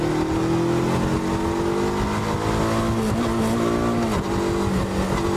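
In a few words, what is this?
motorcycle engine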